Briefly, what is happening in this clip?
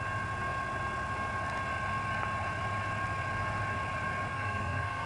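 Railroad crossing bells ringing steadily as a freight train rolls through the crossing with a low, even rumble.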